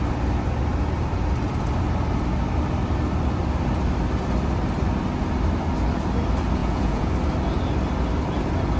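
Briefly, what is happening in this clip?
Steady engine and road drone inside an intercity bus's cabin.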